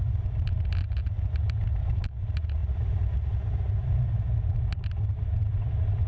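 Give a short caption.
Polaris 570 ATV's single-cylinder engine running steadily as the quad rides a gravel trail, a constant low drone. Frequent short knocks and rattles come from the machine jolting over the rough ground.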